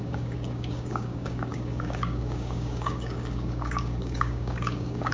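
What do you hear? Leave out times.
A French bulldog chewing.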